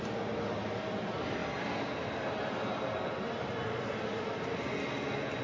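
A loud, steady mechanical drone with a faint hum, like a motor or fan running, unchanging throughout.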